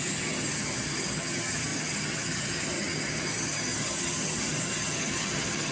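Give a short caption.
Rubber hose production line machinery running: a loud, steady mechanical rushing noise with a faint, thin high whine held throughout.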